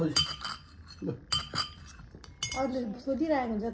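Metal spoon and fork clinking and scraping against ceramic plates, several sharp ringing clinks in the first two and a half seconds. A voice comes in near the end.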